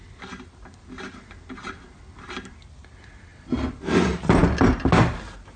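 Metal lathe parts handled on a wooden workbench: a threaded part turned and worked free from a cast-iron carriage casting with faint rubbing and clicks, then a louder bout of scraping about four seconds in that ends in two sharp knocks as metal is set down on the wood.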